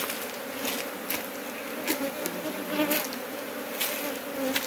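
Honeybees buzzing in numbers around an opened hive just disturbed by lifting off its honey super: a steady hum, with single bees passing close and wavering in pitch, and a few light ticks.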